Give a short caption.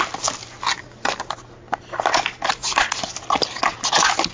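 Plastic shrink-wrap on a hockey card hobby box crackling as it is slit and peeled off, and the cardboard box being opened with scattered clicks and rustles.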